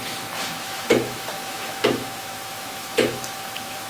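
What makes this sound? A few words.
wooden clock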